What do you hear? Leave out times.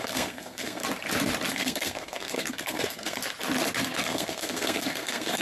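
Plastic shrink-wrap on a multipack of water bottles being pulled and torn open by hand: a steady run of crinkling crackles, with a few louder sharp snaps.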